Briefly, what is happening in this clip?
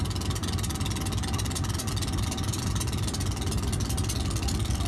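RGE-20 diesel-electric locomotive's engine running with a steady deep rumble as the train moves slowly.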